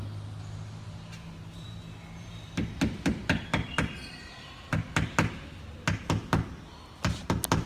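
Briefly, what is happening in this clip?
Rubber mallet tapping a rubber edge-guard strip onto the edge of a car door: runs of quick, light knocks, several taps at a time, with short pauses between the runs.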